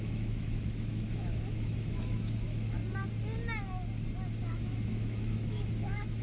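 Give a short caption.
Cabin noise of a Boeing 777-300ER taxiing on its GE90-115B engines: a steady low hum at an even level, without the build-up of a take-off roll. Passengers' voices can be heard talking faintly now and then.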